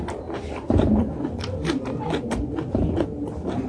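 Close-miked chewing and biting of fried fish, rice and cucumber, with many irregular crisp, wet mouth clicks and a couple of heavier low bites.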